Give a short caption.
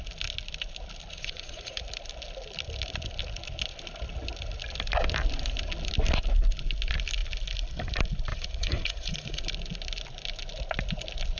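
Water heard underwater: a steady muffled wash and swirl of water, with scattered sharp clicks and knocks.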